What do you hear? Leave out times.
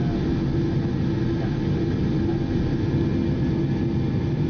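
A Boeing 747-8's four GEnx-2B jet engines at takeoff thrust, heard inside the cabin during the takeoff roll: a steady loud drone with a low hum.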